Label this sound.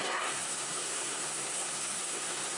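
air compressor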